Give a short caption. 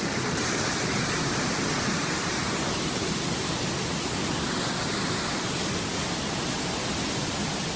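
Waterfall.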